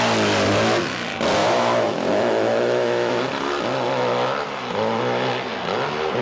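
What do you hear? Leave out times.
Pro hillclimb motorcycle engine revving hard, its pitch rising and falling again and again as the throttle is worked.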